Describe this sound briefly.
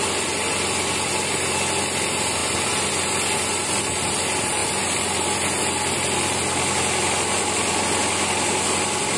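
Vertical band sawmill running steadily while its blade rips lengthwise through a teak plank.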